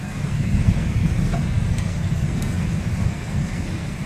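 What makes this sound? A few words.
thunderstorm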